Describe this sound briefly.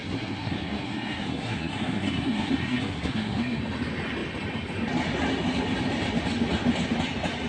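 Passenger train coaches rolling past.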